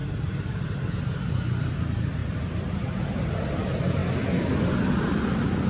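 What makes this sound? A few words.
motor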